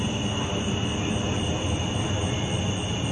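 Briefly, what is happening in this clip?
Airplane passing overhead at night.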